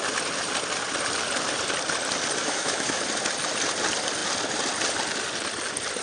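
Steady rush of water gushing from the outlet pipe of a solar-powered irrigation pump.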